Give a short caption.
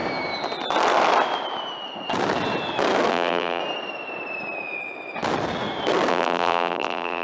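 Aerial fireworks display.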